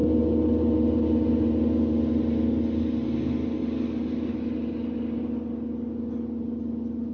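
Large gong ringing on after a single mallet stroke, its deep, steady hum of several low tones slowly fading away.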